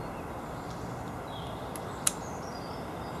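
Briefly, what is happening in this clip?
A few sharp clicks from handling an MPP 5x4 large-format field camera and its film holder and dark slide.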